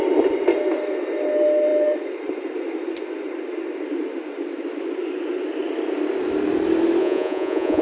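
Passenger train coaches rolling past on the rails, a steady rushing wheel-on-rail noise. It drops a little in level about two seconds in as the rear of the train approaches.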